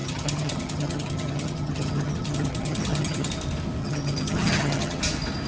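Steady mechanical rattling, with rapid, evenly spaced clicks over a low rumble and a brief hiss about three-quarters of the way through.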